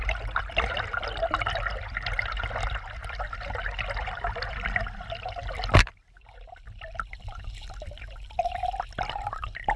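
Creek water rushing and gurgling over a gravel streambed, heard muffled through a submerged camera, with a steady low rumble. There is one sharp click a little past halfway, after which the water sound is quieter.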